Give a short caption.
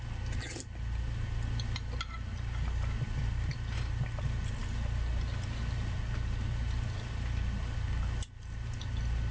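Close-miked eating sounds, wet mouth noises and small clicks, over a loud steady low hum.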